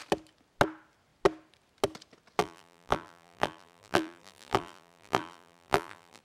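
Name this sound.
hatchet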